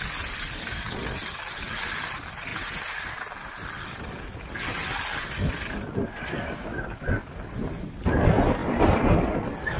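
Wind rushing and buffeting over the microphone of a camera carried by a skier moving at speed, mixed with the hiss and scrape of skis on groomed snow. The rumbling gusts are strongest near the end.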